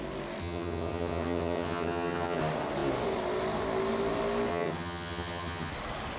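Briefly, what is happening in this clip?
Street traffic heard from a moving bicycle.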